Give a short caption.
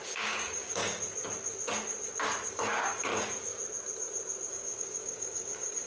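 A cricket chirping in a steady, rapidly pulsed high trill.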